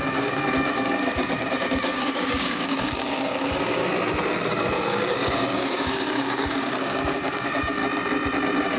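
Sandscript sand drawing machine's motor and drive mechanism running at its top speed: a steady mechanical whir with irregular ticking a few times a second. At this speed it is noisy enough to be annoying; it runs much quieter when slowed down.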